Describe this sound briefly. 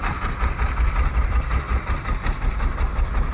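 Engine of a small wooden fishing boat running under way, a steady low throb made of rapid firing beats.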